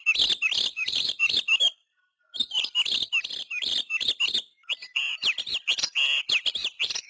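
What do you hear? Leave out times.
White-rumped shama singing.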